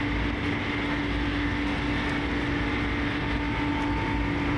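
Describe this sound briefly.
Circular-saw sawmill line running steadily: its electric motors, spinning saws and chain conveyors make a dense, even machine noise with a few held tones under it.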